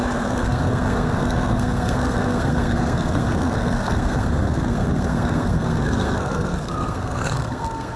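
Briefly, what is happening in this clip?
Solowheel electric unicycle riding over wet pavement: the hub motor whines steadily over the hiss of the tyre on the wet road.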